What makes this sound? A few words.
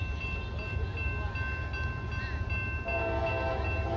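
train horn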